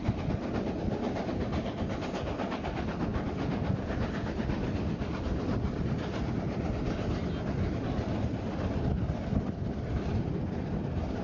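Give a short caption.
Two GWR Castle class 4-6-0 steam locomotives working hard at the head of a train up a steep gradient, heard through an open carriage window: a steady din of exhaust, wheel clatter on the rails and wind.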